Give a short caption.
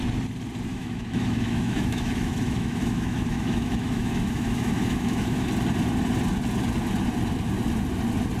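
John Deere 9860 STS combine running under load while harvesting soybeans: a steady diesel drone mixed with the rush of the threshing machinery and the chaff spreader. The level dips briefly a few times.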